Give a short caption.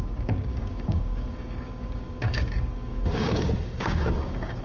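A large zip tie being fed through a metal bracket and around a 4-inch PVC pipe in a pickup bed: scattered plastic clicks, knocks and thumps as the pipe and tie are handled.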